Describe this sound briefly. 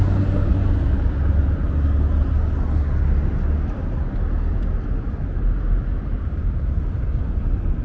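Road traffic: cars driving past on a city highway.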